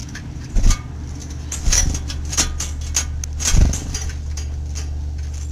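A few sharp knocks and clicks, the loudest about a second in and just before four seconds in, over a steady low hum.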